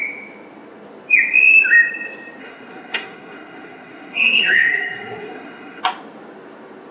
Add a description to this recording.
Sound of a blackbird singing in my yard, the sound of my cat who meows on the rooftop, the distant noise of people entering the building, sound of dual-tone siren away. Zoom H4N + ME66 Shotgun